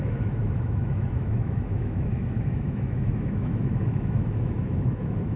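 Steady low rumble of a car driving, heard from inside the cabin: tyre and engine noise at an even road speed.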